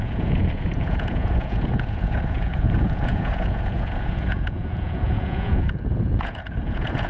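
Mountain bike rolling fast down a dirt trail: steady wind buffeting the helmet- or bike-mounted action camera's microphone, tyres on packed dirt, and scattered clicks and rattles from the bike over bumps.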